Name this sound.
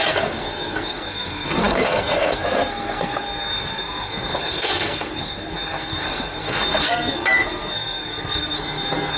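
coal shovel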